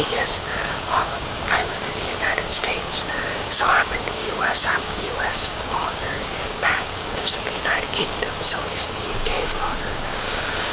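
A person whispering, voiceless speech with sharp hissing 's' sounds.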